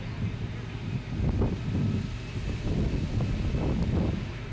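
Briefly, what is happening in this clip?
Wind buffeting the microphone, a loud uneven low rumble, with faint voices in the background.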